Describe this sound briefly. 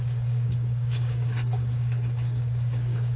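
ThinkPad laptop beeping as it powers on and enters BIOS setup.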